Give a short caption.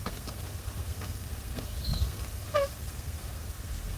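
White Australorp hens pecking at feed: faint, scattered beak taps.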